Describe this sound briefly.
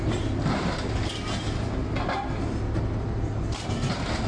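Scrap-yard material handler's engine running steadily while its orange-peel grapple loads scrap metal into an open-top trailer, with repeated clanks and crashes of metal throughout.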